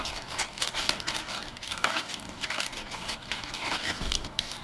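Dense crinkling and rustling of trading card packs being handled as a hobby box of hockey cards is opened.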